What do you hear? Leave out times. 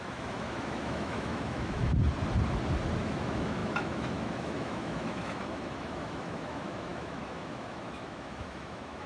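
Steady wash of ocean surf on a beach.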